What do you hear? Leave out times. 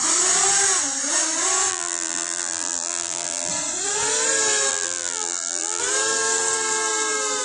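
A dog whining and howling in long, wavering pitched calls, ending with two long calls that rise and fall in pitch.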